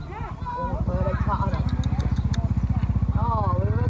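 A small engine chugging in a fast, even beat, growing steadily louder from about a second in, with people talking over it.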